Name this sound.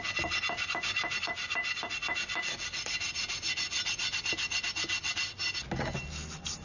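wire brush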